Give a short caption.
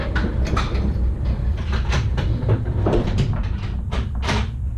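Cargo trailer's rear ramp door being raised and shut, heard from inside the trailer.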